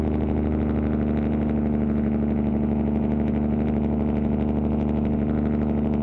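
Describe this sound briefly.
Caterpillar 3406E inline-six diesel in a heavily loaded Peterbilt truck running under way through 6-inch stacks and an Aero Turbine 5050XL muffler.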